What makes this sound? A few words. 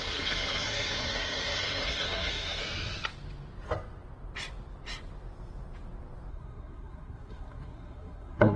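drill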